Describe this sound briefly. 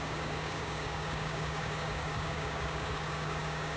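Limited express electric train passing close by.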